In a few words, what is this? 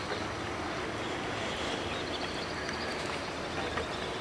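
outdoor ambience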